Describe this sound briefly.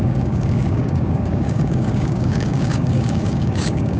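Airliner cabin noise: a steady, loud low rumble of engines and airflow.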